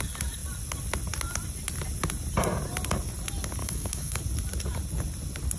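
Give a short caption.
Wood campfire crackling, with frequent sharp, irregular pops from the burning wood, over a low rumble of wind on the microphone.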